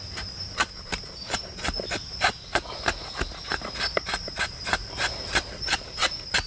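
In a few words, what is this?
hatchet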